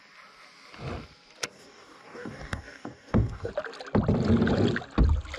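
Hollow knocks and thumps on a plastic kayak hull as the paddle and rod are handled, several in quick succession in the second half, with water splashing at the kayak's side.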